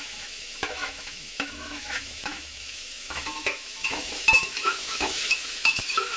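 Chopped vegetables sautéing in a little ghee in an aluminium pressure cooker: a steady sizzle, with a spatula stirring them and clicking and scraping against the pot's metal sides from about half a second in.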